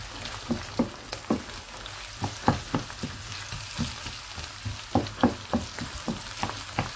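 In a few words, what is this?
frying food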